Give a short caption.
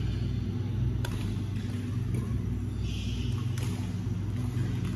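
Sharp, scattered clicks of badminton rackets striking shuttlecocks in rallies, over a steady low hum of a large indoor hall.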